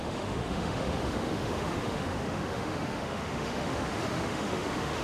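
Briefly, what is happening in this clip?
Ocean surf breaking on a sandy beach, a steady wash of noise that slowly swells and eases.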